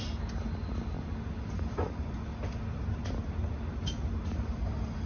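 Steady low rumble of a moving train heard from inside the carriage, with a few short knocks or clicks from the running gear.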